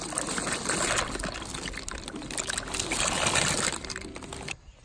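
Dry penne poured from a plastic bag into a pot of bubbling water: a steady rattling rush of pasta pieces sliding out and dropping in. It cuts off abruptly about four and a half seconds in.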